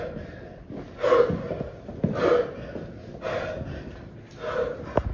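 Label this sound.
breathing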